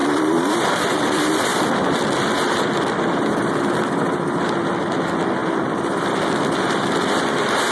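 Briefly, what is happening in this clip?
ATK dirt bike engine running with an uneven, pulsing beat.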